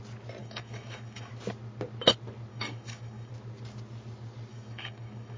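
Scattered metal clinks and clicks as the parts of a disassembled three-jaw lathe chuck are handled and dropped into a plastic tub, the sharpest about two seconds in. A steady low hum runs underneath.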